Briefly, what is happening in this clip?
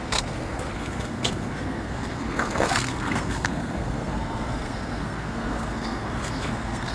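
Fast-flowing Elbe floodwater: a steady rushing wash.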